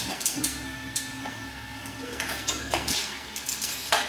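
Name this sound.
CNC mill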